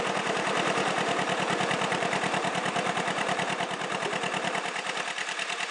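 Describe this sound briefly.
Diesel engine of a working narrowboat running at low revs, a fast, even exhaust beat.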